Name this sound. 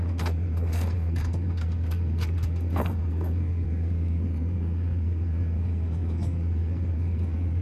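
vehicle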